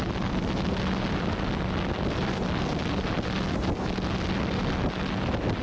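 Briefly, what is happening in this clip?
Wind rushing over the microphone of a motorcycle at highway speed, over the Kawasaki Ninja ZX-10R's inline-four engine running steadily.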